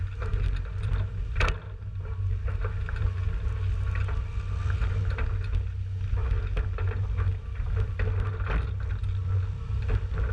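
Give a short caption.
Ford 7000 tractor towing an empty tipping trailer on a wet road: a steady low rumble from the tractor's diesel engine and the tyres, with frequent knocks and rattles from the trailer body, a few of them sharper.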